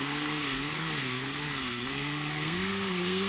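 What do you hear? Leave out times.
Yamaha WaveBlaster 701 jet ski's two-stroke engine running under way, its revs rising and falling over and over.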